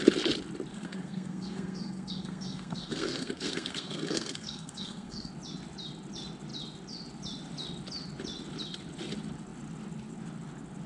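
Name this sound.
bird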